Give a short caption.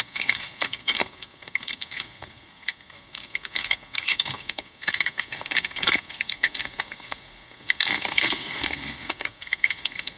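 Plastic housing of an Audi MMI control unit being pried apart by hand: irregular clicks and snaps of plastic clips, with scraping and rustling of handling in between.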